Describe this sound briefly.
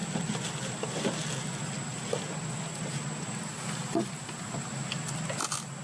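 Scattered clicks, taps and crinkles of a plastic water bottle and its cap handled by macaques on a stone.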